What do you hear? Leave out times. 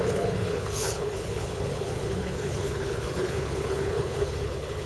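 Jeep engine and drivetrain running steadily at low speed, heard from inside the cab while crawling along a dirt trail.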